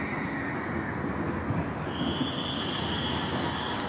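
Outdoor city background noise: a steady low rumble, with a faint high steady whine and a rise in hiss coming in about two seconds in.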